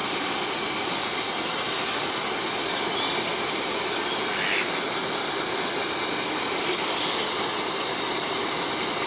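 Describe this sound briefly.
Portable gas camping stove burner running under a kettle: a steady, even hiss. A few brief short sounds rise above it.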